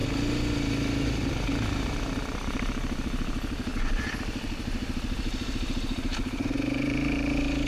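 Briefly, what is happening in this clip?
Suzuki DR-Z400SM's single-cylinder four-stroke engine running under changing throttle through tight corners, revs rising and falling.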